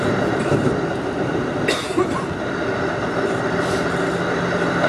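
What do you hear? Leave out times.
Keikyu New 1000 series electric train running.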